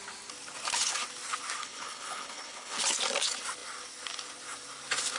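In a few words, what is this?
knife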